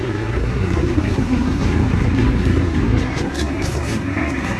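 Pickup truck engine and road noise heard from the open cargo bed while the truck drives off, a low rumble that grows heavier for a couple of seconds as it pulls away, then eases. A few short ticks from the metal bed come near the end.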